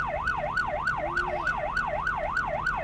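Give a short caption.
Emergency-vehicle siren cycling through its tones: a falling wail.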